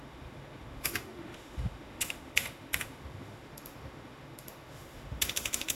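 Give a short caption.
Keys typed on a laptop keyboard: scattered keystrokes and short bursts.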